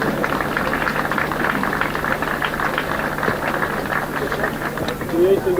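A crowd applauding, a steady patter of hand claps that fades about five seconds in as a man's voice comes back through the microphone.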